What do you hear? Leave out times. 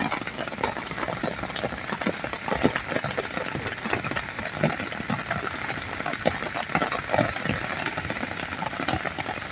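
Steady rain falling, heard as a dense crackling patter of drops.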